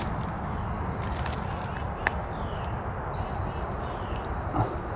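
A steady, high chorus of insects trilling continuously, with a few sharp clicks and a short crackle, the loudest a single click a little past two seconds in.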